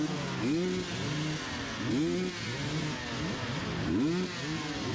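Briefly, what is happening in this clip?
Motorcycle engine revving up and dropping back again and again while being ridden hard.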